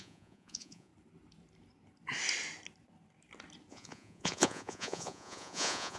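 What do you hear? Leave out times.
Plastic wrapping on a CD jewel case crinkling and tearing in three short bursts, with a few sharp clicks from the hard plastic case being handled.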